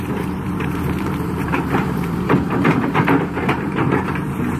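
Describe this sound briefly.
Kato crawler excavator's diesel engine running steadily under load as it digs wet mud, with irregular knocks and clatters from the bucket and boom working.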